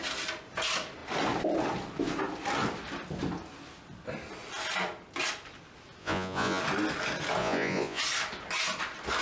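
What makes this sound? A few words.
plastering tool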